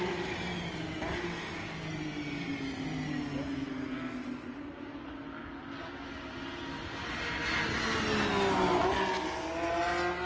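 Race cars passing at speed, their engine notes revving and gliding in pitch. The note drops sharply as one car goes by about nine seconds in.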